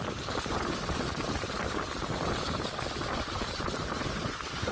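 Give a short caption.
Wind buffeting the microphone in gusts, over small waves washing and lapping on a shoreline.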